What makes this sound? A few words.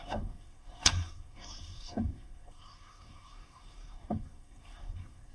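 engine handling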